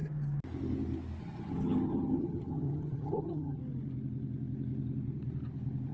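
Straight-piped 2018 Ford Mustang GT's 5.0 V8, no mufflers and an X-pipe, running with a steady low exhaust drone as the car rolls off slowly.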